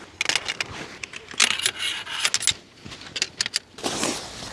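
Metal tent poles and cot-tent frame clinking and rattling as they are pulled from their carry bag and unfolded: a quick, irregular run of sharp metallic clicks. Near the end the clicks give way to a soft rustle.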